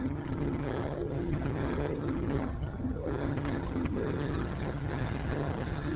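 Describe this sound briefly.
Downhill mountain bike descending a rough trail at speed: wind rushing over the microphone, tyres rumbling over dirt and rock, and frequent rattles and clicks from the bike. A wavering mid-pitched tone runs underneath throughout.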